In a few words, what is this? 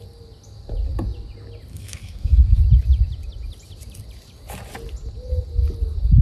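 outdoor ambience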